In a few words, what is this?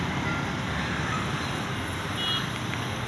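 road traffic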